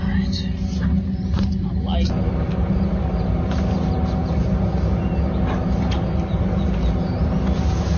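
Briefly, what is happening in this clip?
Steady low mechanical drone from a paper mill's machinery, holding the same pitch throughout, with scattered rustles and knocks of gear being handled in a backpack.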